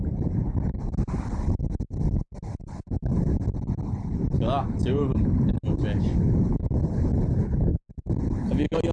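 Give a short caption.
Wind buffeting the microphone in a steady low rumble.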